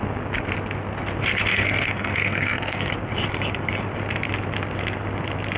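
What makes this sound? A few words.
handling noise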